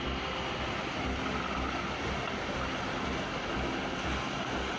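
Fast-flowing floodwater rushing in a steady torrent, with wind buffeting the microphone in low, uneven thuds.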